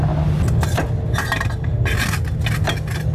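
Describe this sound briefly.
A kitchen knife chopping garlic cloves on a wooden cutting board: sharp taps on the wood and light clinks of utensils, over a steady low rumble.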